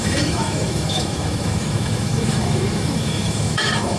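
Golden-brown onions being scooped out of hot deep-frying oil with a perforated steel skimmer, the oil sizzling steadily. Near the end a sharp metallic clink, followed by a smaller one.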